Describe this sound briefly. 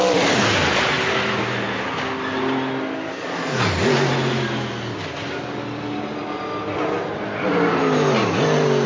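Sauber-Mercedes C11 Group C car's M119 5.0-litre twin-turbo V8 at racing speed, pulling up through the gears with repeated upshifts. Several times it sweeps past with a quick drop in pitch.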